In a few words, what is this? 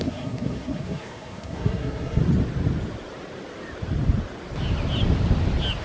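wind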